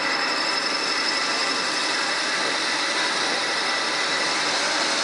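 Metal-turning lathe running steadily, spinning a steel shaft that is being polished with abrasive cloth: an even mechanical hum with several steady high whining tones over a hiss.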